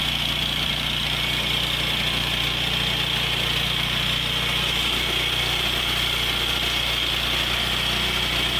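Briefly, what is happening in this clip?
The gas engine of a Woodland Mills HM126 portable bandsaw sawmill running steadily while its band blade cuts through a log.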